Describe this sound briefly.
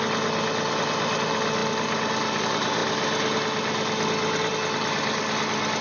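Caterpillar heavy-equipment diesel engine idling steadily soon after a cold start in deep frost, with a diesel clatter.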